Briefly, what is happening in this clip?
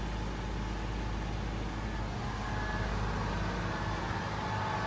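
Engine of a Chao Phraya express river boat running under way, a steady low drone that shifts in pitch a few times.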